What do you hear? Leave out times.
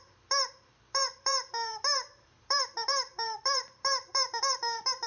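Yellow rubber screaming-chicken toy squeezed again and again, letting out a rapid run of short squawks that each rise and fall in pitch.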